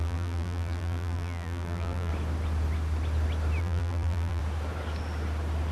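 Field ambience: a steady low hum, with faint short bird chirps scattered through it, most of them in the middle few seconds.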